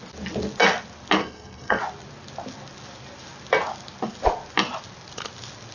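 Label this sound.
stir-frying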